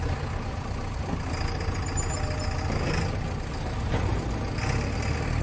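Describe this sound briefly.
JCB 3DX backhoe loader diesel engines running and revving up and down under hydraulic load as the backhoe arms are worked.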